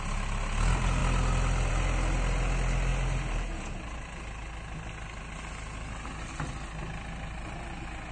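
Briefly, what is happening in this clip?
JCB 3DX backhoe loader's diesel engine running while the machine moves and works its loader bucket, its revs and loudness rising and falling.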